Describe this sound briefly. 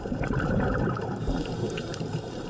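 Scuba regulator breathing heard underwater.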